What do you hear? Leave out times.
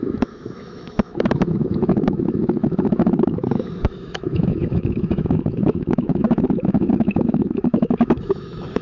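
Underwater noise heard through a camera housing: a scuba diver's exhaled regulator bubbles rumbling and crackling in long bursts.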